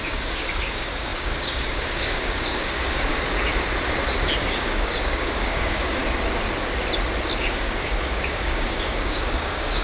蘇澳鎮存仁里, Yilan County - In the woods
In the Waterfowl Sanctuary, Hot weather, Birdsong sound, Small village, Cicadas sound, Sound of the waves